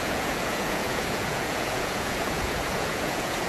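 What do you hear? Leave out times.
Shallow mountain stream rushing over a rocky, pebbly bed: a steady, even water noise.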